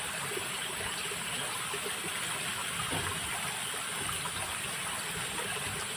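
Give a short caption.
A small stream flowing and trickling steadily, with a few faint clicks and knocks here and there.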